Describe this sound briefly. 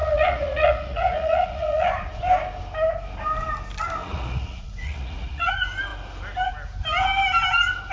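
A pack of beagles baying and bawling continuously, several voices overlapping, some long drawn-out howls and some short chop barks: the hounds running a cottontail rabbit's trail.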